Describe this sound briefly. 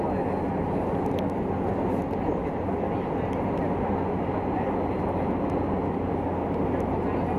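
Running noise heard inside a JR West 223 series 2000 electric train at speed: a steady rumble of wheels on rail.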